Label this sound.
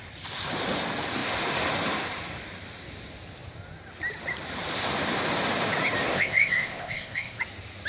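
ocean waves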